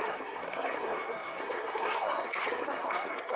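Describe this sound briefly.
Pillow-type flow-wrap packaging machine running.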